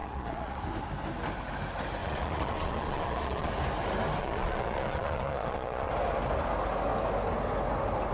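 Miniature ride-on passenger train rolling past on its small-gauge track, its wheels running on the rails. The sound builds to its loudest about halfway through as the train passes close, then eases off slightly.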